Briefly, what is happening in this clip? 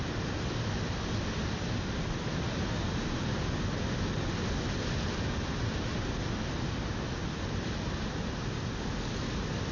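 Ocean surf breaking over rocks, a steady rush of churning white water.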